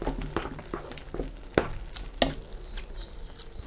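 Steel spoon stirring thick, sticky cornflour halwa in a pan, with irregular clicks and scrapes of the spoon against the pan. The mixture has cooked down and is coming away from the pan, the sign it is nearly done.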